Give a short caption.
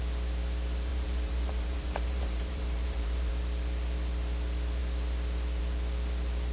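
Steady electrical mains hum in the nest-box camera's audio, a low hum with several fainter steady tones above it over a faint hiss.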